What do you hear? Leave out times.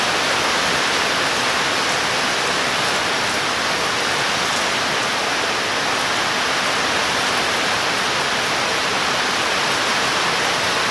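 Heavy rain falling steadily: an even hiss with no thunder.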